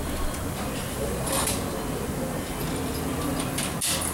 HaTsalvanim St, Acre, Israel - Street, Acre